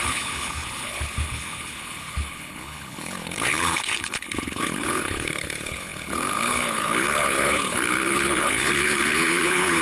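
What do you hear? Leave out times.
Motocross bike engine heard close from the rider's helmet camera, revving up and down over the ride with the throttle. Wind and bumps thump on the microphone.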